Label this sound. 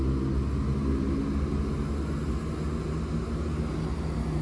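diesel train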